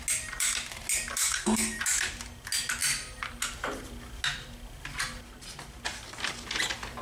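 PVC pipe cutter working through a rubber radiator hose: a run of sharp, irregular clicks, denser and louder in the first half, with one heavier snap about one and a half seconds in.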